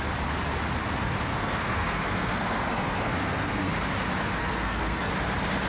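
Steady street traffic noise, an even rumble and hiss with no distinct events.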